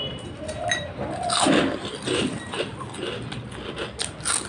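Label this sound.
chewing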